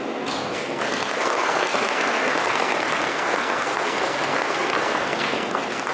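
Audience applauding, building up about half a second in and thinning out near the end.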